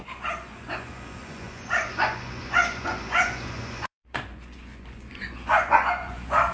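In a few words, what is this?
dog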